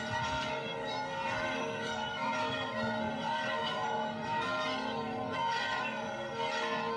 Soundscapes > Urban
Nice - Church Bells Nice, France
Recorded on an iPhone SE from a top floor window.